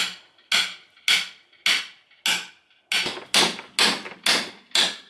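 A hammer striking a crowbar about ten times, roughly two blows a second, driving it into a wooden crate to pry the lid open.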